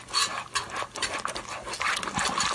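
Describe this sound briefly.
Metal wire whisk beating a thick white sauce in a nonstick pan: a quick rhythmic swishing, with the wires clicking against the pan.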